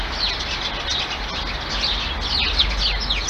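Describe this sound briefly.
A flock of sparrows chirping continuously, many short chirps overlapping one another without a break.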